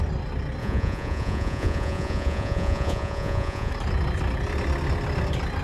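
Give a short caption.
The four-cylinder diesel engine of a JCB 3DX Xpert backhoe loader running as the machine rolls slowly forward.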